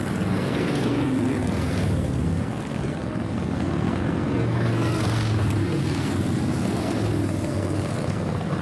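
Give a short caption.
A stream of cruiser and touring motorcycles riding past one after another, their engines overlapping in a continuous drone that swells and falls as each bike goes by.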